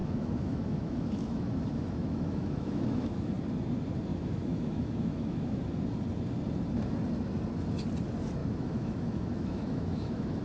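Airbus A380 cabin noise during descent: the steady low roar of the engines and airflow heard through the fuselage from a window seat.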